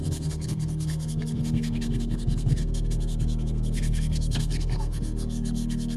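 Brown wax crayon scrubbed across paper in quick, rapid back-and-forth strokes, shading with the side of the crayon; faint and steady.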